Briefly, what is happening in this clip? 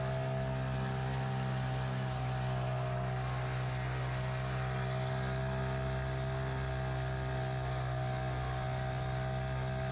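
Hangkai 6 hp two-stroke outboard running at a steady speed on its break-in run, pushing an inflatable boat, with the rush of its wake churning behind.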